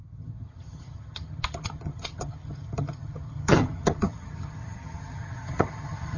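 Irregular clicks and knocks of a hand tool and its metal bit against the plastic trim panel and screw heads, with a few louder knocks about three and a half seconds in, over a low handling rumble.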